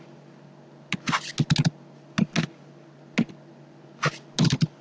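Computer keyboard keys tapped in short, irregular runs of a few keystrokes each, as numbers are typed into code.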